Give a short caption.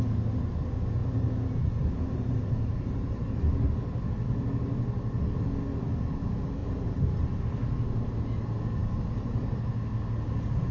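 Heard from inside a modern tram in motion: a steady, low-pitched running noise of wheels on the rails.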